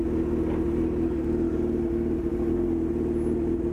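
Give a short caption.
Honda CB1000 motorcycle's inline-four engine running steadily at an even pitch, without revving up or down.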